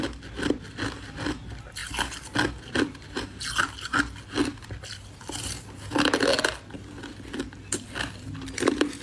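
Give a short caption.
Hard crushed ice being chewed close to a clip-on microphone.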